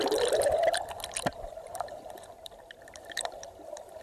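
Muffled underwater sound of river water around a submerged camera: a loud rush of water at first, easing after about a second into a steady drone with scattered clicks and pops of bubbles.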